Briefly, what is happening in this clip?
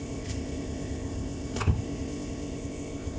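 Steady, faint electrical mains hum, with a few light clicks of small phone parts being handled.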